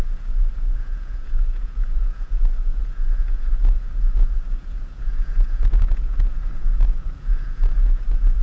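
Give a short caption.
Mountain bike rolling over a dirt forest track, heard through a mounted action camera: a steady low rumble of wind and vibration on the microphone with frequent knocks from bumps in the track.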